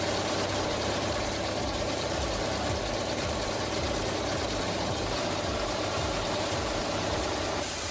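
An engine idling steadily, with a low hum and a regular low pulse.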